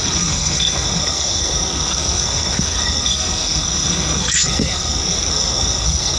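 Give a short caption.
Steady high-pitched insect drone in marshland, two unbroken tones like crickets, over a low rumble. A few short, sharp clicks break in.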